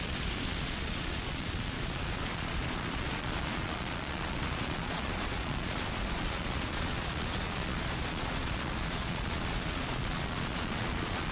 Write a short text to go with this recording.
a beautiful summer evening on Tempelhofer Feld, ancient airport area, under a birch tree, a strong wind is blowing from direction west, tried to protect he mics as good as possible, in order to get a bit of that wind recorded. (Sony PCM D50, Primo Em172)